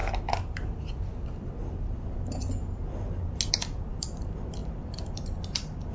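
Light, sharp clicks and clinks of a measuring spoon scraping and tapping against a spice jar as ground coriander seed is scooped out: a few just after the start, then a quick run of them from about halfway through.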